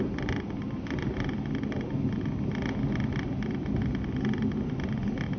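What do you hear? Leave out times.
A State Railway of Thailand sleeper train running, heard from inside the carriage: a steady low rumble of the moving train.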